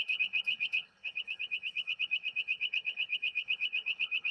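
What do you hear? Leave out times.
Jungle bush quail calling.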